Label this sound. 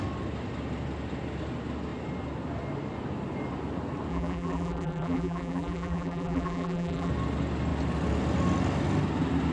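truck engine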